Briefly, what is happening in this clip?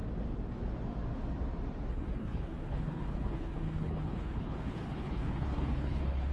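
Street traffic: a steady rumble of motor vehicles.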